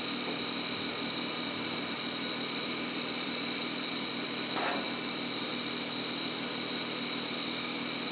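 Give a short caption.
A steady mechanical hum with a thin high whine runs throughout.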